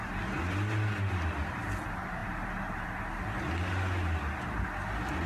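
2016 Honda Civic EX's 2.0-litre inline-four running in park and revved three times, each a short rise to around 3,000 rpm and back down to idle.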